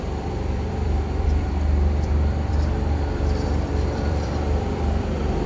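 Steady low mechanical hum of a running machine, with a faint hiss over it.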